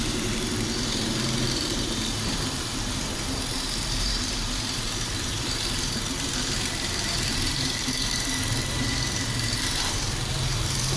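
Steady hum of street traffic with a vehicle engine idling below.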